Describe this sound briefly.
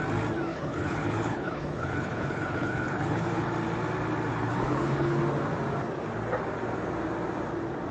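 Heavy vehicle engines running steadily during container loading by forklift.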